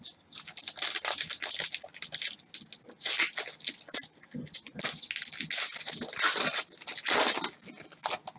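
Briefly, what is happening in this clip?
Trading cards being flipped through and slid against one another by black-gloved hands: a run of dry rustling swishes with short pauses between them.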